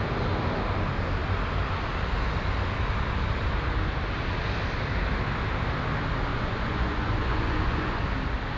Sec., Xinglong Rd., Zhubei City - traffic sound
traffic sound, the train runs through
Hsinchu County, Taiwan, 26 August 2017, 09:02